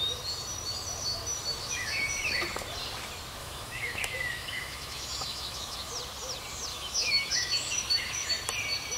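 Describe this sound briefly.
Dawn chorus of songbirds in a spring forest.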